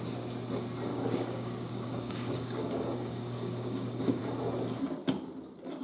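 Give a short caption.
Frigidaire dishwasher running: the pump motor's steady low hum with water spraying and splashing inside the tub, and light clicks and rattles.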